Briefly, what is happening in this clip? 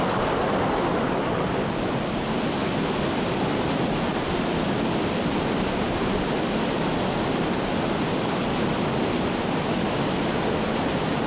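Mountain stream running, a steady rush of water over rock.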